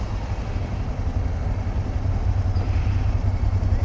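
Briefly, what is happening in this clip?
Honda Dominator 250 motorcycle's single-cylinder engine under way, with steady wind rush over the bike.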